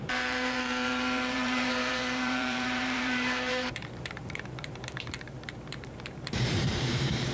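Electric palm sander running steadily on a wooden picture frame for about three and a half seconds, then cutting off. A run of sharp clicks follows. Near the end an aerosol can of metallic spray paint hisses as it is sprayed.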